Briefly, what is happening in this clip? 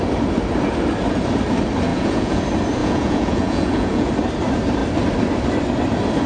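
Freight cars of a CSX manifest train rolling past: flatcars, gondolas and tank cars, with a steady rumble of steel wheels on rail.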